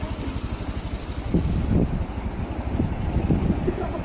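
Motorcycle engine idling steadily, with a few brief faint sounds over it around the middle.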